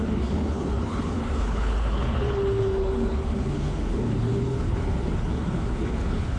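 Steady low rumble of a water-ride boat moving through an enclosed tunnel, with a faint held tone rising over it near the middle.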